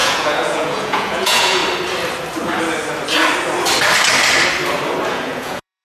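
A heavy barbell bench press set in a gym: several sudden loud bursts of effort and equipment noise over a steady room hiss and voices, the loudest a little after the middle. The sound cuts off abruptly near the end.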